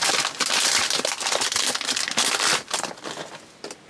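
A 2012 Topps Tribute baseball card pack's foil wrapper being torn open and crinkled by hand, a rapid crackle that fades out after about three seconds, followed by a few faint clicks.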